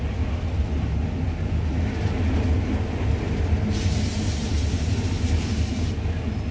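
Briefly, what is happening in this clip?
Heard from inside the cab, the EMD GL18B locomotive's two-stroke eight-cylinder EMD 8-645 diesel engine runs with a steady low drone as the train moves along the track.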